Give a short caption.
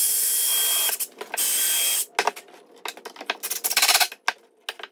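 Wooden blocks and boards clattering and knocking as they are handled on a workbench.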